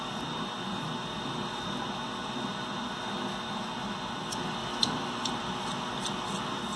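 Steady electrical hum and hiss with a thin high whine throughout. Over the second half come a few faint, light clicks of a small metal pin being worked into a plastic part by hand, the sharpest about two thirds of the way through.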